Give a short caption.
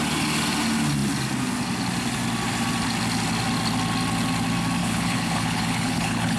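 Engine of a small tracked field machine running hard as it churns through deep mud.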